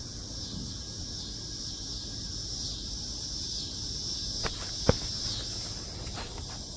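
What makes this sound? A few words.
insects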